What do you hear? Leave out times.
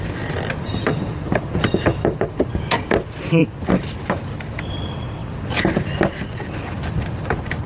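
Irregular sharp plastic clicks and knocks as a Jeep Renegade's plastic engine cover is worked loose from a stuck mount and lifted off.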